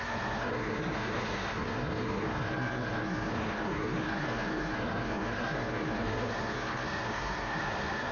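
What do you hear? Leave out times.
Electric motor and propeller of an E-flite Apprentice RC trainer plane in flight, heard from a keychain camera on board: a steady whine over heavy wind rush.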